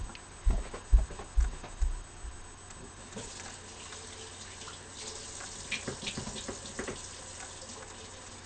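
About five dull footsteps thud across the floor, then a kitchen tap runs at the sink while hands are washed, with a few small knocks.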